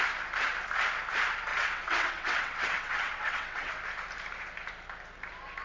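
Arena crowd clapping in unison, about three claps a second, after a point is won; the clapping fades away over the last couple of seconds.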